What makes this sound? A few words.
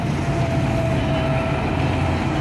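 go-kart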